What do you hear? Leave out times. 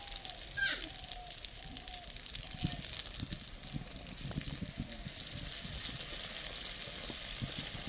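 Malpua batter deep-frying in hot oil in an iron kadai.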